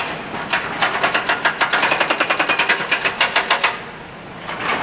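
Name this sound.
hydraulic breaker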